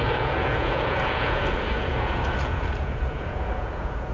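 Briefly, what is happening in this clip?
Airbus A220-300 (Bombardier CS300) twin Pratt & Whitney PW1500G geared turbofans at takeoff power during the takeoff roll, a steady jet rush with a faint whine.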